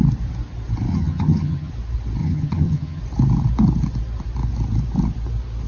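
Tabby American shorthair cat purring, a low rumble that swells and fades with its breathing about once a second.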